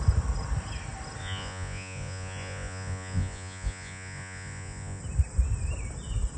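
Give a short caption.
Crickets trilling in a steady, fast-pulsing high chorus, with scattered short chirps above them.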